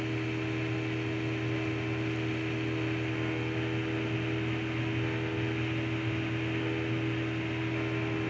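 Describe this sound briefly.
Steady electrical hum with a low hiss underneath, unchanging throughout: the background noise of the recording setup during a pause in speech.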